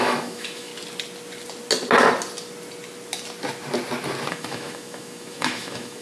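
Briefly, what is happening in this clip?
Plastic measuring spoons and a plastic gallon ammonia jug being handled: a series of separate clinks and knocks as the spoons are picked up and the jug's cap is opened.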